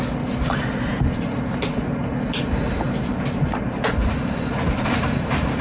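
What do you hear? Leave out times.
Gloved hands handling and pressing a packed clump of fermented-sawdust beetle rearing mat over a plastic tray: scattered soft scrapes and small taps.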